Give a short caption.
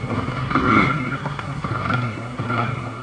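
ATV engine running steadily while riding.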